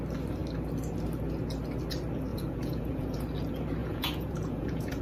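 A person chewing a mouthful of baked ziti close to the microphone: soft, wet, squishy mouth sounds with small clicks, and one sharper click a little past four seconds in.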